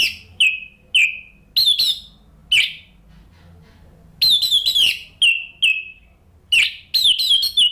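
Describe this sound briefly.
Orange-headed thrush singing.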